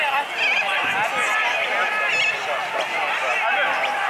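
Several voices shouting and calling over one another, with no words clear.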